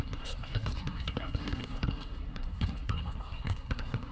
The City of Brighton and Hove, Vereinigtes Königreich - Brighton, public basketball field
At the Brighton seaside at a public basketball field. The sound of bouncing balls echoing on the concrete floor, squeeking sport shoes plus voices of the players and passengers.
international city scapes - topographic field recordings and social ambiences
The City of Brighton and Hove, UK